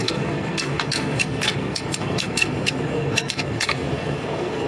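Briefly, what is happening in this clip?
Salad of salted egg yolks and coconut shoots being tossed by hand in a glass bowl: an irregular run of light clicks and taps against the glass.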